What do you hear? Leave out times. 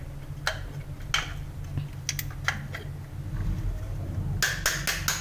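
Sharp plastic clicks and taps from handling a wired kitchen switch board plate, scattered throughout.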